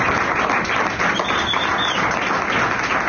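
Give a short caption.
A small audience applauding steadily, many hands clapping at once.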